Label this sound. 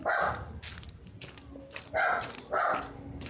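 dog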